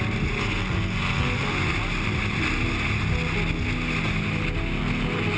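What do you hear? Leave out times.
Race car's engine running hard through a series of corners, heard from on board.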